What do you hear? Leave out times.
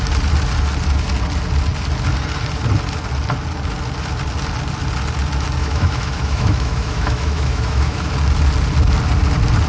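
Inside a car driving through heavy rain: a steady low rumble of the engine and tyres on the wet, flooded road, with the hiss of rain hitting the windshield and body.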